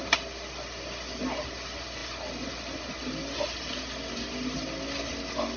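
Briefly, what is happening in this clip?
Ground beef sizzling in a skillet on an electric stove as it is stirred with a spatula, a steady hiss.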